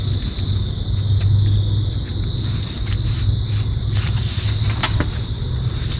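Steady high-pitched chorus of night insects in the woods at dusk, with a few brief clicks and rustles from gear being handled, one about five seconds in and another near the end.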